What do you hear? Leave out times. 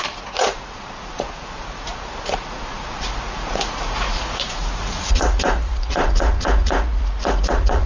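Kitchen knife chopping cucumber on a plastic cutting board.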